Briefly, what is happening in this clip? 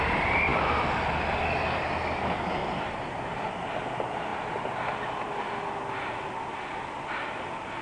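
City street traffic passing a moving bicycle: motor-vehicle engines and tyre noise.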